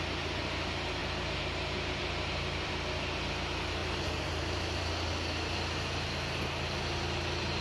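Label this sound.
car engine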